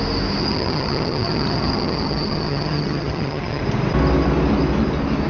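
Steady city street traffic noise with a constant high whine over it; a heavier low rumble of a vehicle passing comes in about four seconds in.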